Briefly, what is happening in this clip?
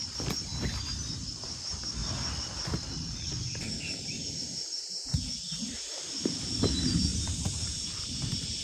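A steady high chorus of insects trilling, with light footsteps and rustles in leaf litter.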